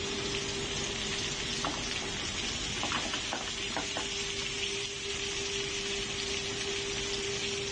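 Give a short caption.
Bone-in beef steak sizzling in oil in a cast-iron skillet: a steady frying hiss with a few scattered pops.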